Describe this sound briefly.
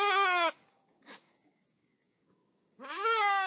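Goat bleating repeatedly.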